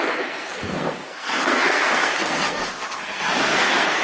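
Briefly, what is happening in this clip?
Small waves washing onto a gravel lakeshore.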